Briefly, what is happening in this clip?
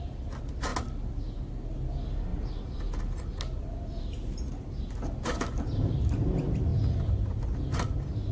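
Java sparrows in a cage: scattered sharp clicks and rustles as a bird pecks and tugs at dry palm-frond strips on the cage floor, with faint soft chirps.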